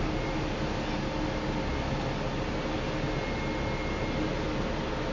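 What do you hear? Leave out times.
Heavy diesel engine running steadily with an even hum, with a few short sharp knocks or cracks scattered through.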